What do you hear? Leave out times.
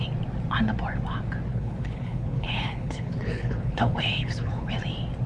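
A woman whispering close to the microphone in short breathy phrases, with a few small mouth clicks between them.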